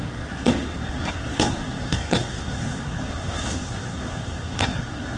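A softball smacking into leather fielding gloves during pitching practice: five sharp pops, the loudest about three quarters of a second, a second and a half and two and a half seconds in, with a last one near the end.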